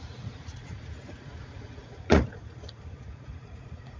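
A large SUV's door shut once, about halfway through, as a single heavy thud over a steady low background rumble.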